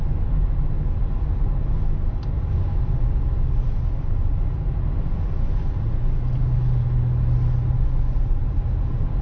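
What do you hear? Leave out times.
Steady low rumble of tyres and engine inside a moving car's cabin.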